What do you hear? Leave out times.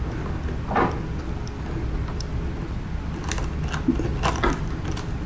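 Scattered small clicks and ticks of plastic wire nuts and wire ends being handled and twisted together in a dishwasher's metal junction box.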